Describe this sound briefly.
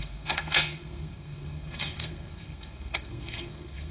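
Plastic housing parts of a Saeco Royal coffee grinder unit being handled and fitted together by hand: irregular sharp plastic clicks and knocks, a few of them louder.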